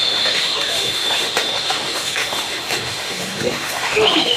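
Light rain falling on a swollen, muddy river, with scattered faint drip ticks and a steady high-pitched whine in the background. A short wavering call comes near the end.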